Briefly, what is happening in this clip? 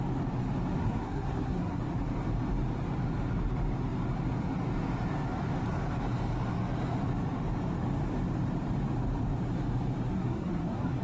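Steady road noise of a car driving: a continuous low rumble of engine and tyres with traffic around, unchanging throughout.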